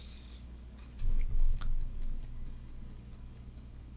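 A low, dull thump about a second in, the loudest thing here, with a small click as it ends. It is followed by a run of faint quick ticks, about five a second.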